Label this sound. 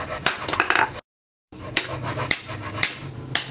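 hammer on anvil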